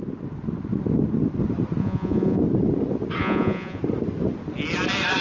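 Wind buffeting the microphone throughout, then people's voices shouting from about three seconds in, rising to a sustained wavering shout near the end.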